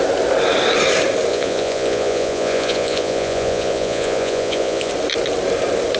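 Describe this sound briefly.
Skis sliding over packed, groomed snow on a downhill run.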